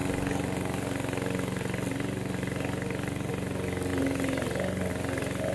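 Petrol engine of a Vigorun VTC550-90 remote-control mower running steadily while the machine crawls through long wet grass, heard faintly with an even drone.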